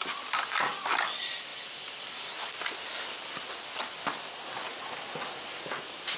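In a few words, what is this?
brush cutter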